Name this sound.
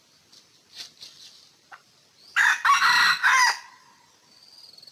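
rooster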